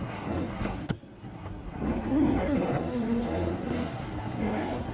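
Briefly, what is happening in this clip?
KTM EXC 300 two-stroke enduro motorcycle engine being ridden hard, its pitch rising and falling constantly with the throttle.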